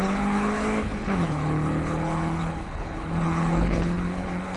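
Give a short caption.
BMW race car engine heard from inside the cockpit at racing speed, held high in the revs with the pitch dropping sharply several times as the driver shifts gear or lifts off, along with a steady rush of road noise.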